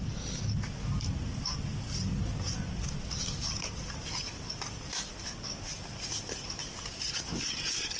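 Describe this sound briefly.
A new deck of DOS playing cards being handled and fanned through by hand: many small clicks and the rustle of card stock.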